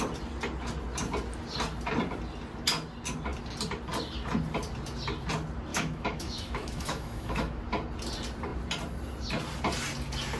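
Irregular clicks, knocks and scraping of things being handled, over a steady low hum.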